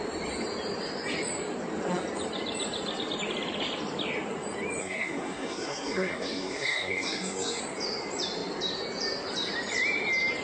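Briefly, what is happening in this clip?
Countryside ambience: many small birds chirping and calling over a steady background hiss.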